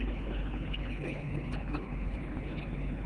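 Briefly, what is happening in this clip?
Steady hiss and low hum.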